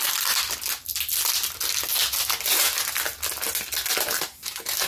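Foil wrapper of a 2020 Donruss baseball card pack being torn open and peeled off the cards by hand: dense, irregular crinkling and crackling with a few brief pauses.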